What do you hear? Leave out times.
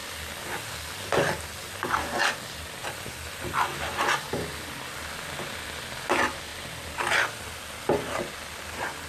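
A metal spoon scraping and knocking against an aluminium pan while stirring scrambled egg and tomato, over a steady sizzle of frying.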